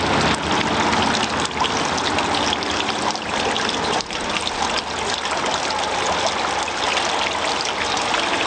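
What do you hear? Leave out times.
Running water splashing steadily.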